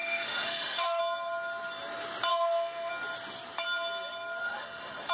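Steam locomotive bell on Canadian Pacific 2-8-0 No. 3716 ringing steadily, struck about once every second and a half, each stroke ringing on. There is a burst of steam hiss about half a second in.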